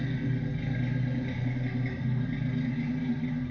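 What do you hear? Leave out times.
A classic car's engine running at a steady low idle as the car backs slowly into a garage bay.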